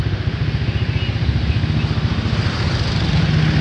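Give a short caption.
Scania K380 coach's diesel engine running steadily at idle, a low, even pulsing throb.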